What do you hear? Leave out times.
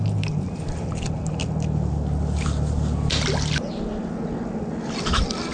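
Close handling noises of a small crappie being unhooked by hand: soft wet squishes and light clicks.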